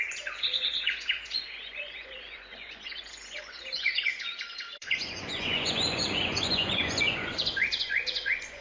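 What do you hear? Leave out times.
A chorus of small songbirds chirping and trilling all through.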